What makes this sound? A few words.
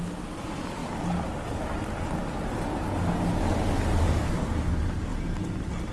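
vehicle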